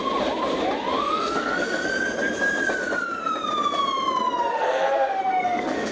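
Fire engine siren sweeping up in pitch over about two seconds, then sliding slowly back down, over the rumble of passenger cars rolling past.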